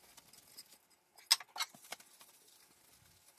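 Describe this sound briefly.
Hardwood ramp strips being picked up and set down on a table saw top.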